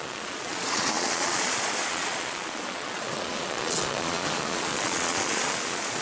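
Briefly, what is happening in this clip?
Small waves breaking and washing back over a shingle beach.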